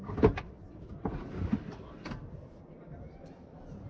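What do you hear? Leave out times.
Clicks and knocks of a swivelling washroom basin and its cupboard flap being handled and swung aside, with four sharp knocks.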